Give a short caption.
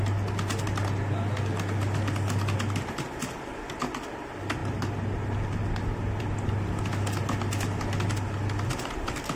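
Keystrokes on a computer keyboard, typed fast and continuously.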